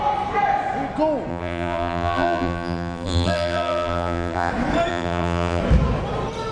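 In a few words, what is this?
basketball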